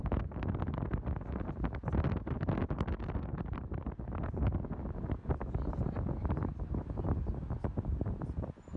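Wind buffeting the microphone in a moving car, a loud irregular rumble over road noise, which drops off near the end.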